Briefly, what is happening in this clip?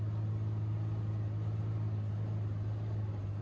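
Vehicle engine running steadily while driving, a low, even drone heard from inside the cab.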